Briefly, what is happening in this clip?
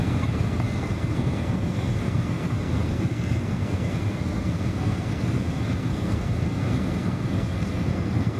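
Jet airliner cabin noise during takeoff and initial climb: the engines at takeoff thrust and the air rushing past make a steady, loud, low rumble, heard from inside the cabin.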